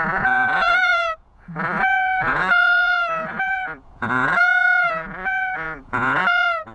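A series of about five loud goose honks, each breaking from a short lower note up into a held, steady high note, repeated roughly every second and a half.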